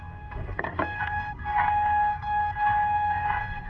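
Radio-controlled model airplane's motor running at low throttle, a steady whine that swells and dips, with handling knocks against the airframe.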